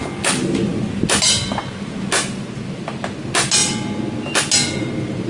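A string of about eight pistol shots at steel plate targets, spaced roughly a second apart, with a short metallic ring from a plate after several of them as the hits land.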